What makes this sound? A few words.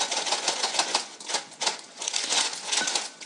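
plastic bag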